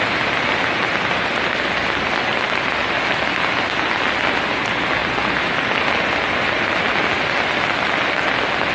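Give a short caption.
Light rain falling, a steady, even hiss.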